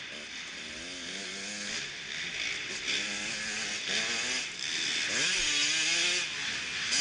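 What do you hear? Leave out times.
Motocross dirt bike engine heard close up under riding, revving up and falling back again and again as the rider works the throttle through the corners and straights.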